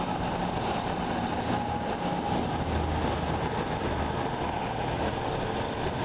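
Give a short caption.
Diesel multiple-unit trains at a station.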